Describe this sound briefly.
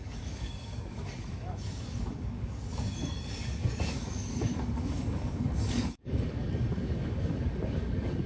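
Moving passenger train heard from its open doorway: steady rumble of wheels on the track.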